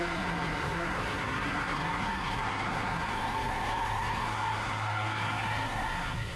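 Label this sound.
race car engine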